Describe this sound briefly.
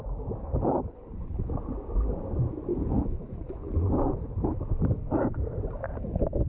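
Muffled underwater sound from a GoPro in its waterproof housing as a swimmer moves and breathes out: dull churning water and bubbles, with frequent knocks, and almost nothing in the higher range.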